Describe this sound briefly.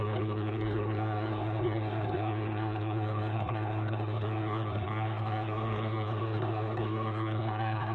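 Motor scooter engine running steadily at cruising speed.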